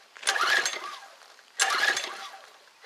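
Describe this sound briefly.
Briggs & Stratton 725-series engine on a pressure washer being pull-started with the choke on.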